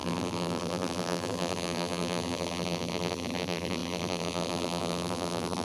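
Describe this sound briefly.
Handheld brass LPG gas torch burning with a steady, unbroken hiss of gas and flame, its tone shifting a little now and then.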